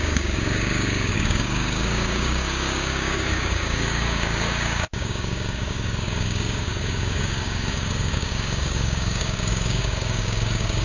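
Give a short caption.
Engine of a Sears Custom 7 garden tractor converted to an off-road go-kart, running under load as it is driven.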